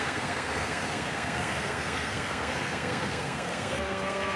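Steady loud rushing noise of a train at a railway station platform. About four seconds in, a held steady tone joins it.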